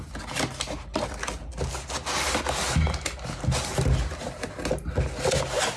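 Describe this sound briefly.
Cardboard packaging being handled: rustling and scraping as a cardboard inner tray slides out of a printed cardboard sleeve, with scattered taps and clicks.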